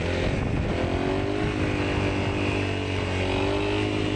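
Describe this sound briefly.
Honda CRF250L's single-cylinder four-stroke engine running under way.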